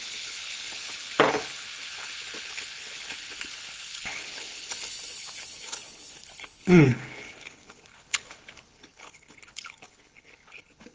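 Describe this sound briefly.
Close-miked chewing of fried shrimp, with wet mouth clicks and crunches.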